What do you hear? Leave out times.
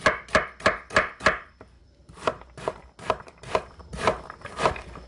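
Chef's knife dicing an onion on a wooden cutting board.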